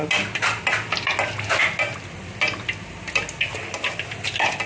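Nan puri deep-frying in hot oil in a metal kadai: irregular sharp crackles and sizzling as a perforated metal ladle spoons hot oil over the puffing dough, with light clicks of the ladle against the pan.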